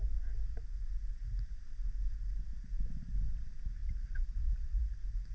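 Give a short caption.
Underwater water noise on a swimming diver's camera: a steady low rumble of moving water, with a few faint clicks.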